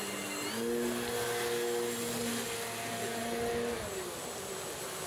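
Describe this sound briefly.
Electric RC aerobatic plane's brushless outrunner motor and 14x6 propeller droning overhead.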